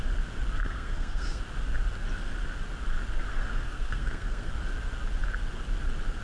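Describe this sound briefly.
Wind rumbling and buffeting on the microphone of a body-worn GoPro during a walk, under a steady faint high whine.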